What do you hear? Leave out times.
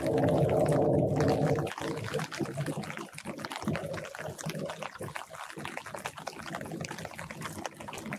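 Light rain pattering on the leaves of a citrus tree, with drops dripping from the branches in a dense, steady patter.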